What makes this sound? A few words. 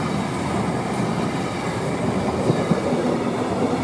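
freight train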